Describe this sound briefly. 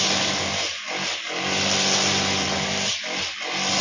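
Honda GX35 four-stroke brush cutter running at high speed while its blade cuts grass.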